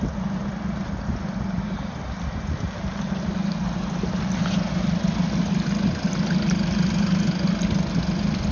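Twin Yamaha outboard motors idling with a steady low hum. Near the end comes a brief, louder sound rising in pitch.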